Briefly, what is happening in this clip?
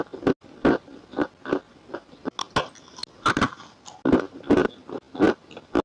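Crunching bites into and chewing of a dry, chalky grey block.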